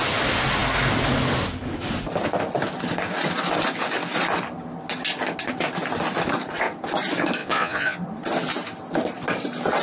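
A cardboard box of hub-motor kit parts being unpacked: a steady rasp for about two seconds as the box is opened, then rustling cardboard and styrofoam with irregular knocks and clinks as parts are lifted out, the sharpest knock about four seconds in.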